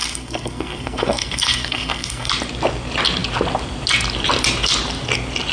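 Close-up mouth sounds of a person slurping and chewing Korean cold noodles: an irregular run of short wet clicks and smacks.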